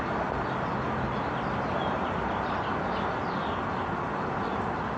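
Steady outdoor background noise with faint bird chirps scattered through it, and a single faint tick about half a second in.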